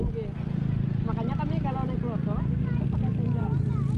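Voices of people talking a little way off, over a steady low drone.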